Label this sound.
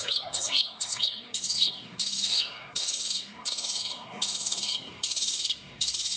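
shrike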